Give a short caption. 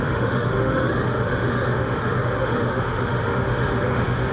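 Claas Lexion 670 TT combine harvester running steadily while harvesting barley, with a steady low hum under the machine noise.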